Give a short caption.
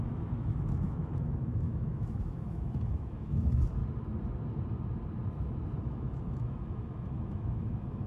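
Road noise heard inside a moving car: a steady low rumble of tyres and engine.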